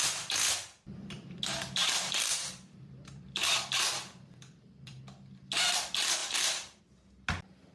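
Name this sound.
ratchet wrench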